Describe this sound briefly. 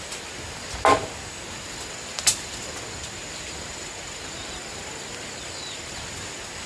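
Scattered sharp knocks and taps from hand building work.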